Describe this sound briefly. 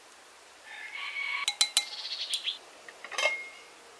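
A glass pot lid clinks and rattles as it is set onto a black cooking pot.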